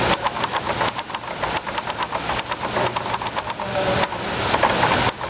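Water from a tiered fountain splashing and falling into its basins, a steady dense rush.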